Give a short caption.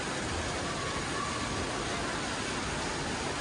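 Steady rushing noise of an indoor water park hall, from running and splashing water.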